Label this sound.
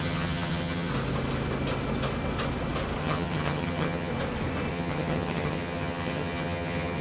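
tractor engine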